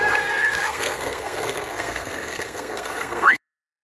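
A sled sliding fast down a hill, a steady scraping rush, with a person's high squeal rising and held for about a second at the start. A short rising squeal comes near the end, just before the sound cuts off suddenly.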